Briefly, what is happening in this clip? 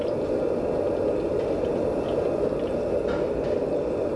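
Battered pork pieces deep-frying in a wok of hot oil: a steady sizzle with crackling and a few sharp pops.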